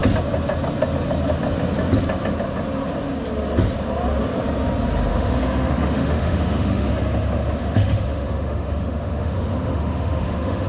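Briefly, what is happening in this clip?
Shantui DH17 C2 crawler bulldozer's diesel engine running steadily under load while it pushes dirt, with a few faint clanks.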